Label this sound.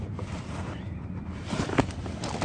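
bag rustling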